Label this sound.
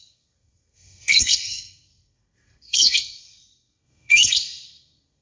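lovebird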